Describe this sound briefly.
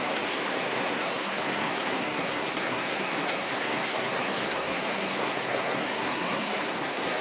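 Shallow river rushing steadily over rocks in a slot canyon, a continuous even water noise.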